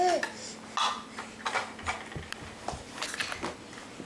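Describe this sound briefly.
Toddler belly laughing in repeated bursts.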